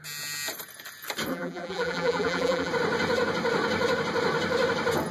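The starter cranks a 1979 Pontiac Trans Am's 403 Oldsmobile V8 for about four seconds during a compression test on cylinder number 4. The cranking begins about one and a half seconds in, carries a steady whine, and stops shortly before the end.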